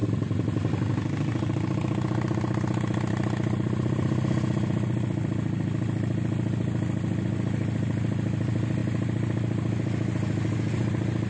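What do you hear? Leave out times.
Honda Vario scooter's single-cylinder four-stroke engine running loud through a freshly fitted racing exhaust.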